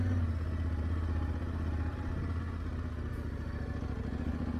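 Yamaha Ténéré 700's parallel-twin engine running at a steady low speed, its level easing slightly over the first couple of seconds.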